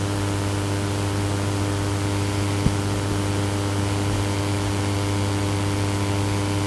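Steady electrical hum with hiss from the Rode XDM-100 USB microphone's headphone monitor output, a constant tone with many evenly spaced overtones that never changes. It is interference that makes the monitor output unusable, which the owner thinks may come from a nearby phone tower. A faint tick about two and a half seconds in.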